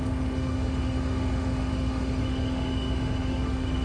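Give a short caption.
Jet airliner's engines at takeoff power, heard from inside the cabin: a loud, steady roar with a deep rumble and a thin high whine, through the takeoff roll and liftoff.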